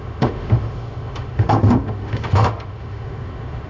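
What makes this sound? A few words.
hand tools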